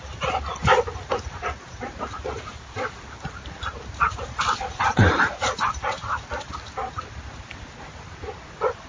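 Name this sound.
dog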